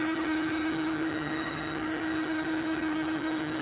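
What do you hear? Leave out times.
Vacuboy handheld vacuum cleaner running steadily as its floor nozzle sucks wood shavings off a coarse-fibre doormat. It makes a constant motor whine that holds one pitch, over an airy rush of suction.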